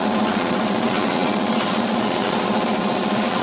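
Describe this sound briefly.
Press brake's motor running with a steady, unchanging hum.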